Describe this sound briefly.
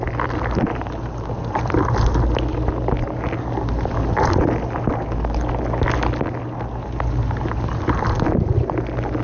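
Dishwasher running, heard from a camera inside the wash tub: a steady low motor hum with water spraying and sloshing and irregular splashes and knocks against the camera.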